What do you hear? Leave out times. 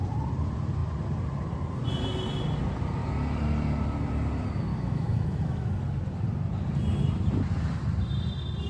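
City street traffic: vehicle engines running with a steady low rumble and a wavering whine, and several short horn honks scattered throughout.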